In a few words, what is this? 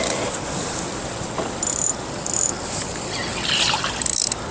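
fishing reel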